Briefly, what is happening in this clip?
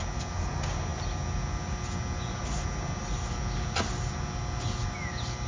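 Paintbrush bristles swishing across a wooden door frame in short, repeated strokes, over a steady low background noise.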